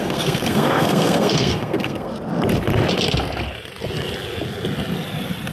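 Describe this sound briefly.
Skateboard wheels rolling on concrete, the noise swelling and fading as the board speeds up and slows, with a few sharp clacks of the board striking the ground.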